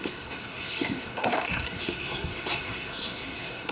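Hand tin snips cutting a V into a metal roof vent's flange: a few sharp snips, the loudest about one and a half seconds in. Birds chirp in the background.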